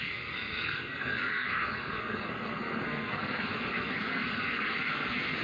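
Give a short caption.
LMS Black Five 4-6-0 steam locomotive, a two-cylinder engine, working hard with a rapid exhaust beat that grows steadily louder as it approaches.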